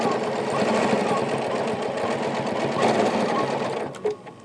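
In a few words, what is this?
sewing machine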